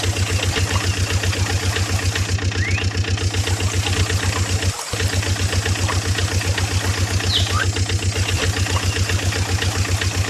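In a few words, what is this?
engine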